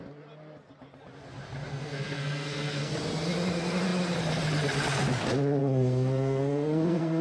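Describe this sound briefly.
Citroën C3 R5 rally car's turbocharged four-cylinder engine under hard acceleration, its pitch climbing and dropping with each gear change.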